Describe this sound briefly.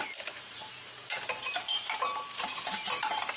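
Metal clicks, clinks and scrapes of brake pads and caliper-bracket hardware being handled and worked loose by hand.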